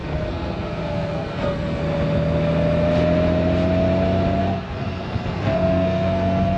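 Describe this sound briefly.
Honda Gold Wing DCT's flat-six engine running under way.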